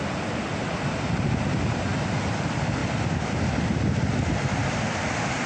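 Ocean surf breaking on a sandy beach, a steady wash of waves mixed with wind buffeting the microphone.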